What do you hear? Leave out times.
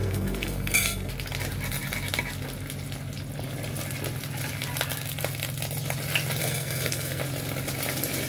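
A metal spatula scraping and clinking against a frying pan as eggs are stirred and turned, with light sizzling of the frying eggs.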